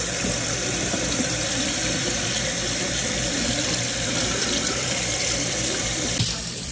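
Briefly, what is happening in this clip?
Kitchen tap running onto vegetables and fruit in a stainless steel sink, water splashing steadily as the produce is rinsed.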